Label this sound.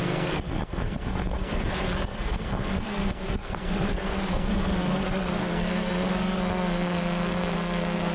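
drone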